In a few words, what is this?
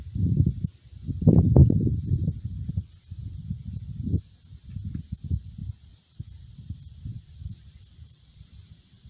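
wind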